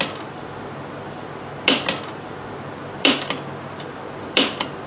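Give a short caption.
Hand-pressed tubing cutter chopping plastic gene gun cartridge tubing into exact lengths.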